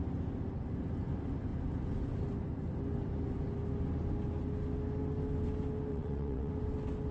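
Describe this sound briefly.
Hyundai New Super Aerocity bus's D6HC H-engine, a Euro 6 straight-six diesel, running, heard from inside the passenger cabin: a steady low drone with a thin whine that slowly rises and falls in pitch.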